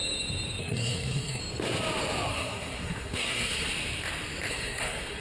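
Futsal ball being kicked and bouncing on a hardwood indoor court: sharp thuds about a half and one and a half seconds in and a louder one midway, each ringing on in the large hall's echo.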